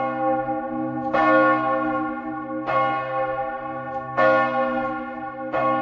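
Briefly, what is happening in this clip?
The great bell of a church ringing in full swing, swung to a high angle.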